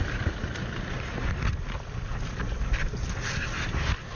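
Wind rumbling on the microphone, with a few knocks and clatters of gear being handled in an inflatable boat.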